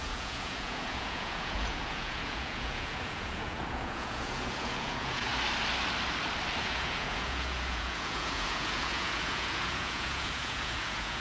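Road traffic on a wet road: a steady hiss of tyres on wet tarmac, with low engine rumble swelling as vehicles pass.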